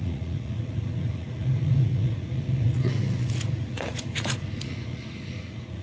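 Postcards in clear plastic sleeves being handled and pulled from a card storage box: a few short, sharp crinkling clicks about two and a half to four and a half seconds in, over a steady faint low hum.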